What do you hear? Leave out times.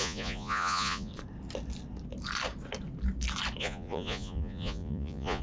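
Crunchy bites into the sugar-coated fried batter crust of a Korean corn dog, close-miked.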